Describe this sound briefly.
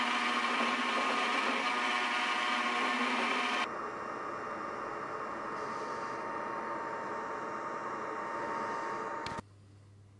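Belt grinder running with a metal sword pommel held against its narrow sanding belt over a small contact wheel: a loud, steady grinding with a whine.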